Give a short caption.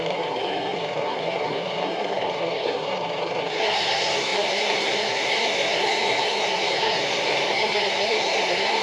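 Compact tractor's diesel engine idling steadily.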